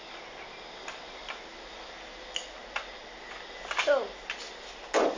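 Hard plastic clicks and clacks from an X-Shot toy dart shotgun being handled, scattered a few at a time, with the loudest clack about four and a half seconds in.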